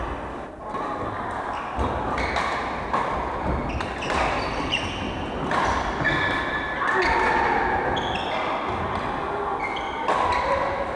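Badminton play: sharp racket strikes on the shuttlecock, scattered throughout, and short high sneaker squeaks on the wooden court floor, echoing in a large hall.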